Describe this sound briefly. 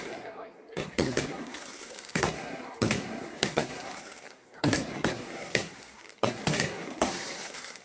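A fireworks display going off in rapid succession: dense, repeated sharp bangs and crackling bursts, with people's voices in between.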